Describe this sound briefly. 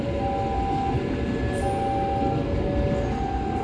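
Train of empty flat wagons rolling past on the rails, a steady rumble of wheels and running gear. Over it a two-note warning signal keeps sounding.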